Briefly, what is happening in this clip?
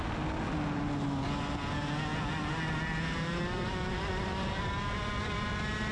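IAME KA100 100cc two-stroke kart engine at racing speed.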